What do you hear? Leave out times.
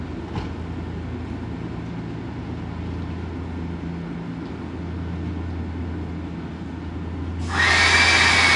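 A steady low hum runs throughout.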